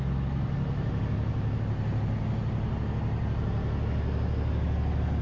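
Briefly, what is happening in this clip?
Kenworth T800 semi truck's Caterpillar C15 diesel engine running under load as the truck pulls away and drives slowly, its pitch stepping up and down with the gear changes. Heard from inside the cab with the window down.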